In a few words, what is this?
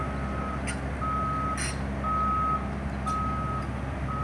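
backup alarm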